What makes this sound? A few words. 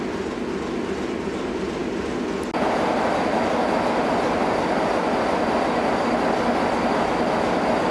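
diesel locomotive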